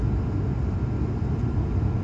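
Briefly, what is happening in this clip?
Jet airliner engines and airflow heard inside the passenger cabin: a loud, steady rush of low noise, with a few faint steady whining tones above it.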